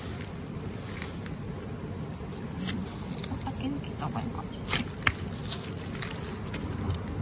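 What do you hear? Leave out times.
A knife cutting the dry roots off fresh garlic bulbs, along with the handling of their papery skins: scattered crisp snaps and clicks among short rustles, over steady background noise.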